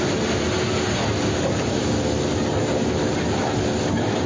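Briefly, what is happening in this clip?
Steady industrial din of a steel mill bay, a dense rumble with a continuous mechanical hum, and rail cars rolling on the track.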